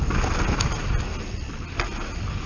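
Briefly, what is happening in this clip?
Wind buffeting the microphone of a handlebar camera on a downhill mountain bike running fast over a dry dirt trail, with tyres on the dirt and a few sharp clicks and knocks from the bike over bumps.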